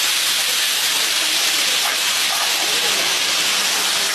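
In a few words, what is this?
frying sausages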